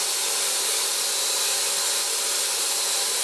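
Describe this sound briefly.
CNC milling machine running, its spindle and small end mill cutting a slot in a plate: a steady high hiss with several steady tones held throughout.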